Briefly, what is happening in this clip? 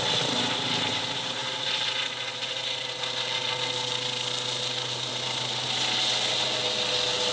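Eurocopter EC135 P2 helicopter in flight overhead: the steady whine of its turbine engines and tail rotor over the rush of the main rotor.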